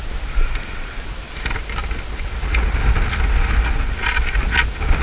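Wind buffeting the camera's microphone: a low, uneven rumble, with a few faint brief rustles about four and a half seconds in.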